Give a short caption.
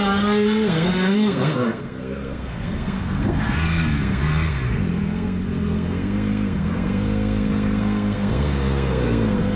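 Small youth dirt bike engines revving hard and easing off as riders come through a muddy corner one after another, the pitch climbing and dropping over and over with the throttle and gear changes.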